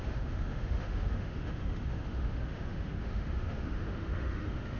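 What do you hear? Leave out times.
Rainy city street ambience: a steady low rumble of traffic under an even hiss of rain and wet pavement.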